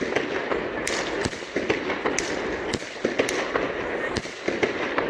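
Fireworks going off: an irregular run of sharp bangs and cracks, about two a second, over a steady crackle.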